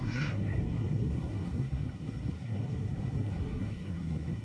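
Steady low rumble of an airliner's engines and rushing air, heard inside the passenger cabin on final approach, with a brief voice about half a second in.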